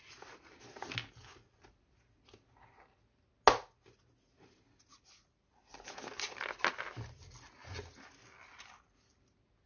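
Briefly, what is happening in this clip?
Paper rustling and crinkling as a thick handmade junk journal of mixed papers is handled and turned over, its pages brushing against each other.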